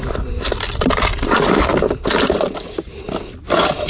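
Hand rummaging through a plastic tackle box: plastic packets and bags crinkling and small gear rattling against the box in irregular bursts.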